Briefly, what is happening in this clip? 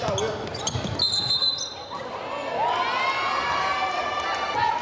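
Game sound in a basketball gym: many voices and shouts, echoing in the hall, with a basketball bouncing on the court.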